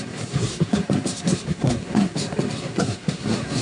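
Marker writing on a whiteboard: a quick, uneven run of short strokes, one louder than the rest a little before the middle.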